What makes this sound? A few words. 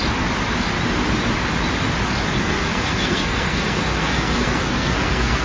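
bird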